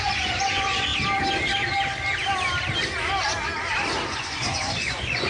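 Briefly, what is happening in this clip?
Many small birds chirping busily in the background.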